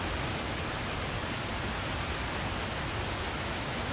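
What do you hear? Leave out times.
Mountain stream running high after heavy rain, a steady rush of water, with small birds chirping briefly over it now and then.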